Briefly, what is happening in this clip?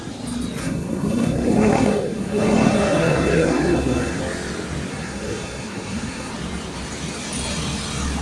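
Background road traffic.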